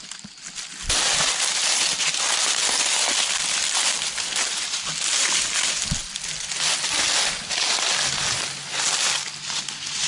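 Footsteps of a person and goats crunching and rustling through deep dry fallen leaves, in uneven surges.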